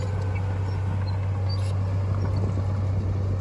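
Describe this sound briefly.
Heavy diesel engine of earthmoving machinery running steadily with a deep hum.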